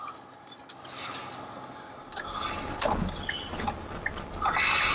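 Rubbing and clicking noises of things being handled inside a car, with a low rumble of the car moving off that comes up a little over two seconds in.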